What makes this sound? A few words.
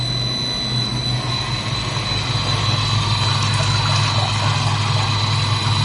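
electric motor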